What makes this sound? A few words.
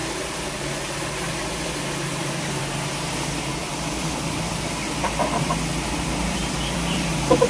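chicken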